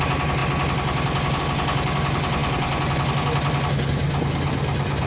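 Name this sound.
engine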